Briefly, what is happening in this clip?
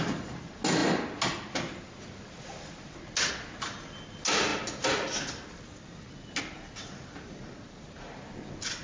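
Sharp clicks and clunks of plastic and metal parts as a Toshiba B-EX4T1 barcode label printer's print head assembly is handled and taken out during a print head change. There are about a dozen separate knocks.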